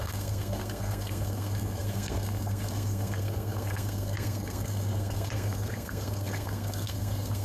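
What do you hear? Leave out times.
Chicken and chayote soup bubbling at a boil in a stainless steel pot, under a steady low hum.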